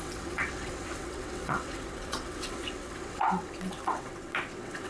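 Spoon stirring a thick meat stew in an enamelled cast-iron pot: about seven short knocks and scrapes of the spoon against the pot, the loudest about three and a half seconds in, over a faint steady hiss.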